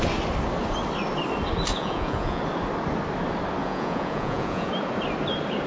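Steady rushing of river water, with a bird chirping a few short notes about a second in and again near the end, and one sharp click just before two seconds.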